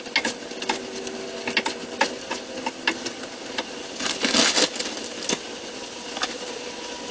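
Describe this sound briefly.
Spatula stirring sliced mushrooms and flour in a frying pan.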